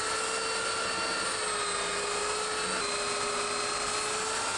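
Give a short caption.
Electric belt sander running steadily with a high motor whine.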